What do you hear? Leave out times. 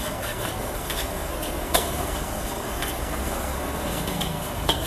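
Metal ladle stirring and scraping noodles and greens in a hot steel wok, over a steady sizzle. Several sharp clanks of the ladle striking the wok.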